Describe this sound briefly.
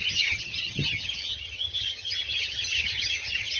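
Dense evening roost chorus of many small birds chattering and chirping at once, a continuous overlapping din. A low rumble comes and goes underneath several times.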